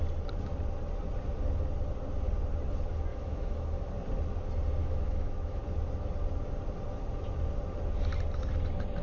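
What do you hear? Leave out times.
Bus engine idling while the bus stands still, heard from inside the passenger cabin as a steady low rumble.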